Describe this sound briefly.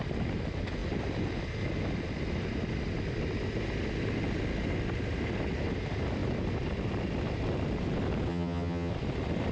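Motorcycle cruising at a steady speed: a constant engine drone mixed with wind rushing past the fairing and microphone, with a faint steady high whine.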